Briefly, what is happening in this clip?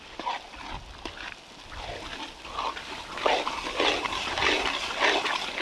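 Onion-tomato masala frying in oil in a large metal kadai as ground spices are tipped in.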